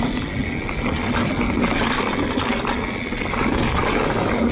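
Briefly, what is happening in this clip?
Mountain bike riding fast down a dry-leaf-covered dirt singletrack: tyres rolling over leaves and dirt in a steady rushing noise, broken by frequent sharp rattles and knocks as the bike hits bumps.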